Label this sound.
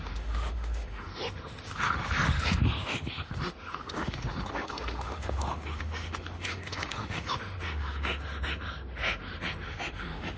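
dog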